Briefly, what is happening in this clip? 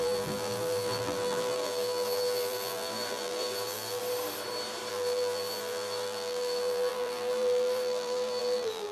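Helix Turbo upright vacuum cleaner running on carpet with a steady high whine.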